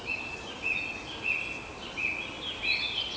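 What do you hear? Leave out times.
Birds calling faintly: a run of short repeated high notes.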